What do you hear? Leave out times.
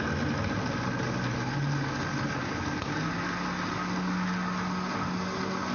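Electric countertop blender's motor running steadily, grinding bananas, dates, figs, ice cream, milk and ice cubes into a milk shake.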